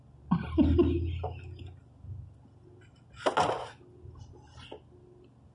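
A person eating: a few short coughs about half a second in, then one loud, short slurp as a forkful of noodles is drawn into the mouth about three and a half seconds in.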